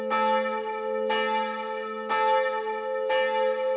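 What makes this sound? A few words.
church bell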